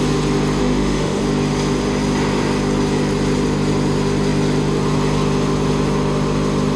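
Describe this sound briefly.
Large wood hammer mill crusher running steadily: a constant hum of several steady tones under an even rushing noise.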